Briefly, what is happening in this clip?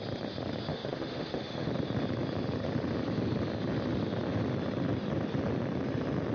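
Dense, unbroken fireworks barrage: many ground fountains and rising whistling pieces firing at once, with shells bursting overhead, blending into one steady loud roar.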